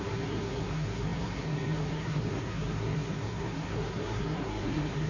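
Kubota MU5502 tractor's four-cylinder diesel engine running steadily under load, driving a rotavator through a flooded paddy, heard close up from the driver's seat.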